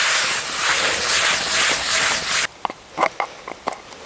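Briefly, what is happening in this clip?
Paper towel rubbed around the inside of a cast iron skillet, wiping out leftover grease: a squeaky scrubbing in two long spells.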